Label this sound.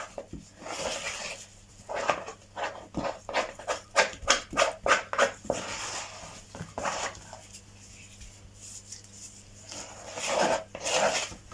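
spatula scraping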